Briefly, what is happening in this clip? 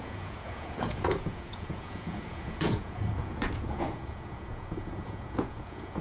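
Several sharp, irregularly spaced knocks and clicks over a low steady room hum.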